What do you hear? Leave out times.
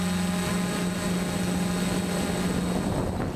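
DJI F450 quadcopter's electric motors and propellers running in flight, heard close from the onboard GoPro Hero3. A steady, loud hum whose pitch shifts slightly as the throttle changes.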